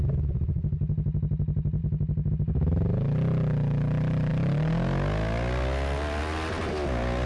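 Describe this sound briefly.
Motorcycle engine with revs falling as it slows.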